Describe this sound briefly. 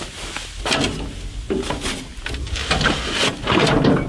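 A tractor being climbed onto, with a few knocks and scrapes.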